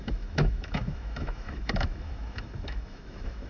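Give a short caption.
Scattered sharp clicks and knocks of plastic parts being handled and pried as a car's Thermotronic climate-control unit is dismantled, over a low steady rumble.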